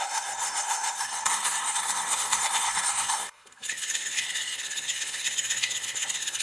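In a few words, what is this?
metal file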